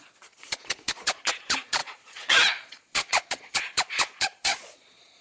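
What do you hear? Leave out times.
Small dogs yapping in rough play: quick runs of short, sharp barks.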